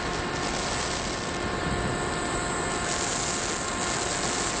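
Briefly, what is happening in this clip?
Steady background hiss with a few faint, thin steady tones in it.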